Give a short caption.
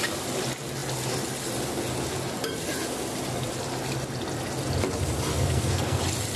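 Mutton pieces sizzling as they fry in hot oil and spice masala, stirred with a metal spoon that scrapes the pot now and then: the meat is being seared in the masala after the oil has separated.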